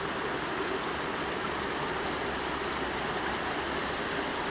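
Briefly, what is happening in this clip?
Steady outdoor ambience: an even rushing noise with a few faint, short, high chirps now and then.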